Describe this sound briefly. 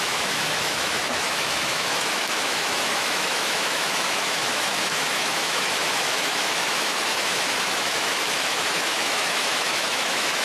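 Steady rain falling on forest foliage as an even hiss.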